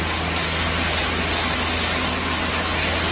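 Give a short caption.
Chopped garlic and onion sizzling in hot oil in a frying pan while being stirred with a wooden spoon, a steady frying hiss.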